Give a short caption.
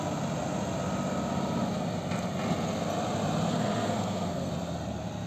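Diesel farm tractor engine working hard as the tractor moves over rough cleared ground.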